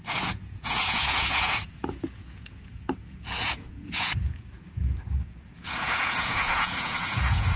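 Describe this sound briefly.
An aerosol can of contact cleaner hissing as it is sprayed through its red extension straw into the idle air control valve port.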